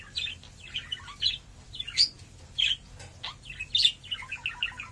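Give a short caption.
Pet budgerigars chattering and warbling.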